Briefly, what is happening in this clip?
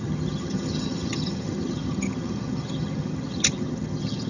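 Small plastic toy tricycle parts and a doll being handled on a wooden tabletop: scattered light clicks and taps, in short clusters, over a steady low hiss.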